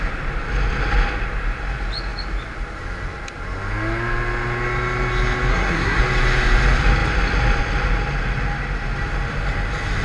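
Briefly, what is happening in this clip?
Peugeot Vivacity 50cc scooter engine under way, with wind noise on the microphone.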